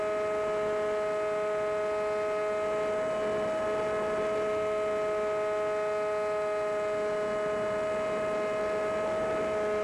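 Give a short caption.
Scratchbuilt R/C airplane's motor and propeller, picked up by the onboard camera.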